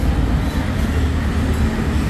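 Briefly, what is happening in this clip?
Steady low rumble of street traffic.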